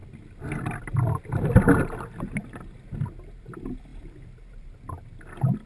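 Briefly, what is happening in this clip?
Sea water sloshing and surging around a camera held just under the surface, in uneven washes.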